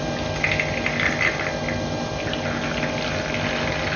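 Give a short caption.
Thick pandan and coconut-milk batter poured from a blender jug through a mesh sieve into a plastic bowl.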